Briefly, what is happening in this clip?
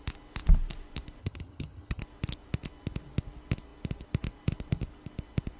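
Fingernails tapping fast and irregularly on a small hard cosmetic tube held close to a microphone: a dense run of light clicks.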